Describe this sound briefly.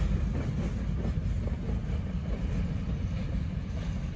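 Freight train of tank cars and covered hopper cars rolling past: a steady low rumble from the cars, with groups of sharp clickety-clack as the wheel sets cross rail joints.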